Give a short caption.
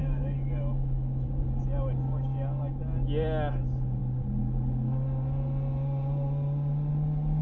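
Acura RSX Type-S's K20 four-cylinder heard from inside the cabin at speed on track.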